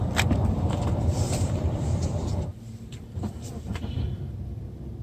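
Low vehicle rumble with a few brief knocks. About halfway in it drops suddenly to a quieter low hum heard inside a car's cabin.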